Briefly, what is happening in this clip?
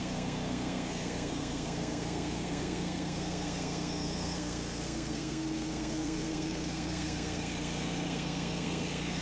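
Wood-Mizer portable bandsaw sawmill's engine running steadily, warming up before the first cut, its pitch shifting slightly a few times.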